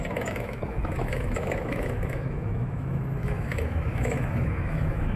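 Bicycle freewheel and drivetrain ticking and rattling irregularly as the bike moves off, over a low hum of city traffic.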